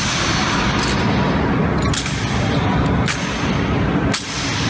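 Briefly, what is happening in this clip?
Honor guard rifle drill.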